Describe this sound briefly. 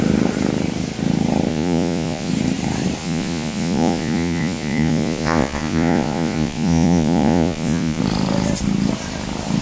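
Kitten purring faintly and steadily, close up, while it is stroked under the chin.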